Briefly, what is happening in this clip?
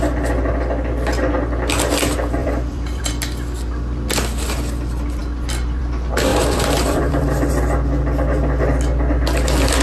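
Crisp chips set down one by one on a ceramic plate, making light clicks and clatters, with a chip bag crinkling now and then.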